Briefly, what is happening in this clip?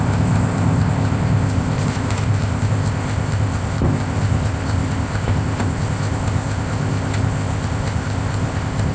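Steady low hum, like a motor or electrical hum, pulsing evenly.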